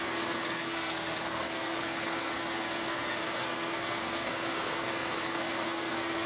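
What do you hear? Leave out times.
Motorised grass chopper running at speed with a steady whine over the rattle of its blades.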